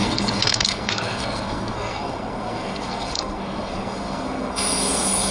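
Aerosol spray-paint can: a few sharp clicks and rattles about half a second in as the cans are handled, then a steady hiss of paint spraying for about a second near the end, laying down a black line.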